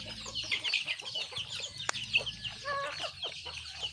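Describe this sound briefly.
A flock of chickens clucking and chirping as they feed, a dense, constant high chatter of short calls with scattered lower clucks.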